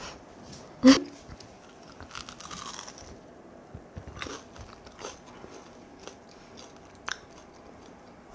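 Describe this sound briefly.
Someone eating pan-fried rice cake skewers (tteok-kkochi).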